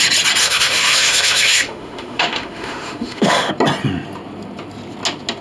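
Rapid back-and-forth strokes of a file on a wooden pinblock piece, shaping its edge, which stop sharply about one and a half seconds in. A few knocks and clicks follow as the piece is handled.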